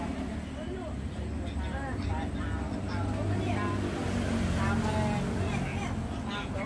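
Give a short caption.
Several people talking at a meal table, most likely in Khmer, over a steady low rumble of road traffic.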